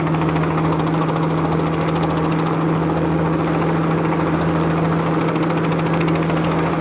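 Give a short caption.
Robinson R44 helicopter approaching and settling into a low hover to land. The rotor and piston engine make a loud, steady hum with a slow pulsing throb underneath.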